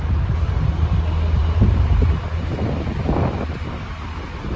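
A steady low drone of an idling truck that fades out about two seconds in, with wind and handling noise on the phone's microphone.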